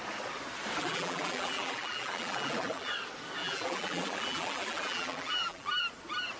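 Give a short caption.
Sea waves surging and washing on a shore in slow swells, with birds giving short, repeated calls over them.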